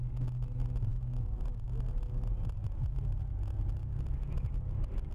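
Car engine and road noise: a loud, steady low rumble.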